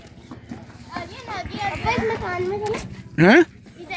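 Children's voices chattering and calling, then a man's single loud short "hain" rising in pitch near the end.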